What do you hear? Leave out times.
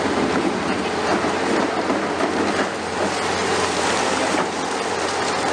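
CAT 336E hydraulic excavator working under load, its demolition attachment crunching and breaking concrete off a building wall, with a continuous crackle and rattle of falling rubble over the engine's steady hum.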